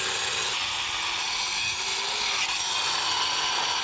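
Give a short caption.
Corded angle grinder with a diamond blade cutting through an old cast iron drain pipe.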